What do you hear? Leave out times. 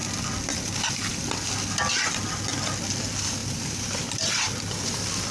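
A large pan of fried rice with long beans sizzling as it is stirred. The utensil scrapes and knocks against the pan at irregular intervals over a steady sizzle.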